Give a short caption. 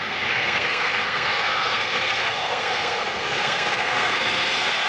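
Boeing 727's three Pratt & Whitney JT8D jet engines running as the trijet rolls past on the runway.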